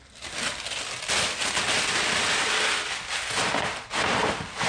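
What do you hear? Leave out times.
Paper rustling and crinkling in stretches with short pauses, as hands work inside a kraft-paper gift bag.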